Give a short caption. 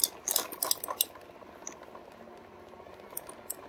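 Metallic clinking and rattling from a 2018 RadMini fat-tire electric bike rolling slowly over soft beach sand.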